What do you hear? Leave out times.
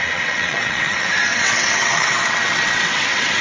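Model Class 57 diesel locomotive running along the layout track with its coaches: a steady engine-like running sound with a constant high whine, and a brief passing swell a few times.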